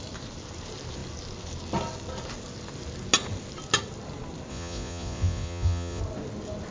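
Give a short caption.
Roti canai sizzling in oil on a flat griddle, with sharp clicks and scrapes of a steel spatula against the griddle scattered throughout.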